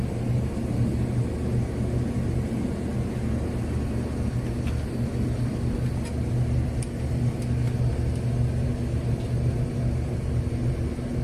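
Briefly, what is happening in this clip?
Steady low drone of a ship's engine running, an unbroken hum with no change in pitch.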